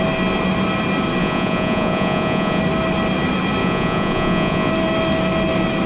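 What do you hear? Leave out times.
Steady whine over a rushing hum from a parked jet airliner's auxiliary power running at the stand.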